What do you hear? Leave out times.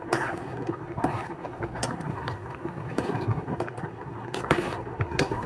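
Pasta water boiling in an aluminium pot, with a metal spoon stirring the macaroni and clinking against the pot many times.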